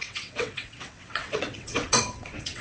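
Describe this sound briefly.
Metal spoons clicking and scraping against ceramic bowls of fried rice in short, irregular taps, with eating sounds in between.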